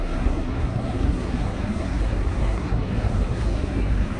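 Scania K230UB city bus heard from inside the passenger cabin: its rear-mounted diesel engine drones steadily with a faint constant hum, under road and cabin noise as the bus drives.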